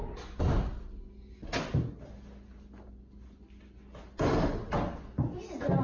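A series of sharp thumps and bangs, like a door banging, the loudest about four seconds in.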